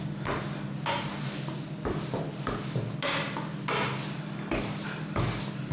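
Stainless-steel rolling pin rolling out a sheet of croissant dough, with a sharp metallic click at each stroke, about one every half second to second, over a faint steady hum.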